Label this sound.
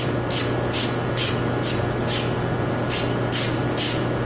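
aerosol sprayer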